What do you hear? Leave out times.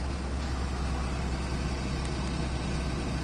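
Heavy truck engine running steadily under load, with road noise, heard from inside a following vehicle's cab.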